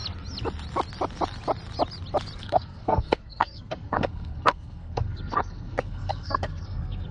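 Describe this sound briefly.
Fayoumi hen clucking.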